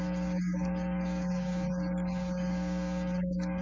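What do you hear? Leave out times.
Steady electrical mains hum, a strong low buzzing tone with fainter higher tones above it, unchanging in level.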